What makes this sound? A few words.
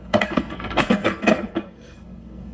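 juicer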